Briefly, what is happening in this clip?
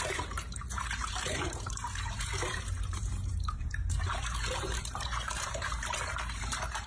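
Bath water splashing and sloshing in a sink as hands scrub a baby monkey, in irregular bursts.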